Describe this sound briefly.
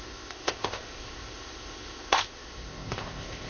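Scattered clicks and light knocks of plastic and metal PS4 console parts being handled and unscrewed by hand, some coming in quick clusters, over a steady low hum.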